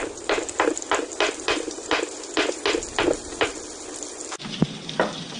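Chef's knife slicing a cucumber into rounds on a wooden cutting board, knocking down on the board about three times a second, pausing about three and a half seconds in, then two more cuts. Under it, a steady sizzle from a fish fillet frying in butter in a pan.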